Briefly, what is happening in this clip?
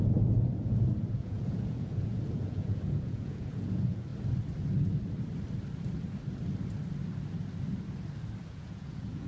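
Thunder rumbling over steady rain.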